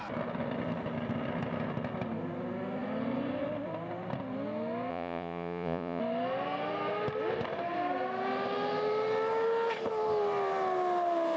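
Drag-racing car's engine revving hard from the start line, its pitch climbing and dropping several times, with a burnout sending up tyre smoke.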